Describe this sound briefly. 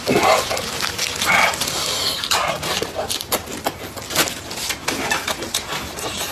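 Close-up eating sounds: crisp lettuce crunching and wet chewing with mouth smacks. It comes as many short, irregular clicks and crunches.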